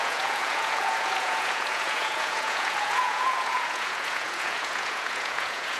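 Audience applauding steadily, the clapping easing off slightly toward the end.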